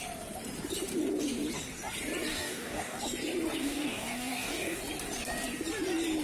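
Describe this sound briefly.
A flock of domestic pigeons cooing, many low warbling coos overlapping one after another.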